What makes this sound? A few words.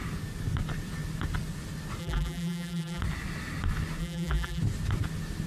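camera shutter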